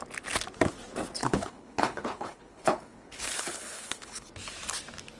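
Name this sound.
foil wrapper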